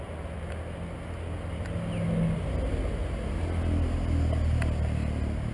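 Road traffic: a motor vehicle's engine passing, its low sound swelling around the middle and easing off near the end.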